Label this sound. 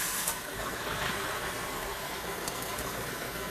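diesel engine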